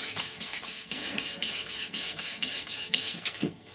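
600-grit wet-and-dry abrasive paper rubbed back and forth by hand on the metal head-gasket face of a Wolf air compressor's cylinder head, in short strokes about two or three a second that stop near the end. It is taking the last of the burnt old head gasket off the mating face.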